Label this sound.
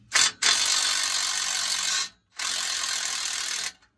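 power tool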